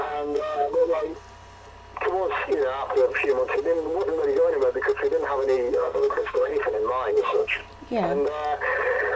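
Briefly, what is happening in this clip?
A man talking continuously with brief pauses. The voice sounds thin and narrow, as over a phone-line connection.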